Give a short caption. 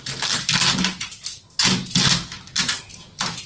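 Loose coins clinking and rattling as they are sorted and counted by hand, stirred in a plastic bowl and laid on a wooden table: quick runs of sharp clicks broken by short pauses.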